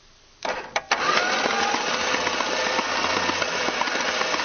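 A couple of clicks, then the starter motor cranking the 1970 Plymouth Satellite's V8 over for its first turn after sitting 35 years: a steady mechanical chatter with a whine that rises as the starter spins up. The engine turns but does not fire.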